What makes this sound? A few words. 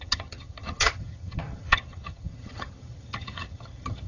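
hand tools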